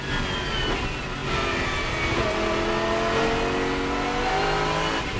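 Lamborghini Super Trofeo race car's V10, heard from inside the cockpit: revs fall as the car brakes hard and shifts down for a corner, then climb steadily as it accelerates out.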